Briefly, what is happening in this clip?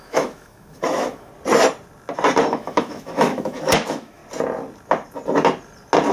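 Metal-on-metal rubbing and scraping as a brass locomotive-type steam cylinder casting is handled.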